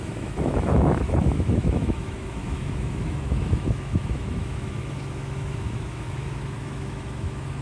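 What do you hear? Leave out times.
Steady low motor hum of outdoor urban background.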